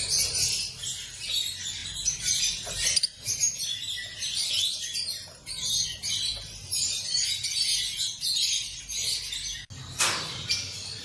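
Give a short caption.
Caged lovebirds chattering: a busy stream of rapid, high-pitched chirps with brief pauses.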